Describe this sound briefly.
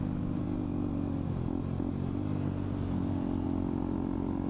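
Motorcycle engine running under way.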